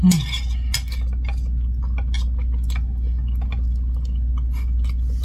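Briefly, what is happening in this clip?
Eating sounds: chewing and thin metal chopsticks clicking against a ceramic plate, many small clicks over a steady low hum.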